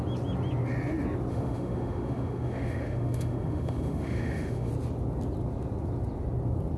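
A crow cawing, four short calls about a second and a half apart. Just after the first call, a quick run of high chirps from another bird, all over a steady low hum.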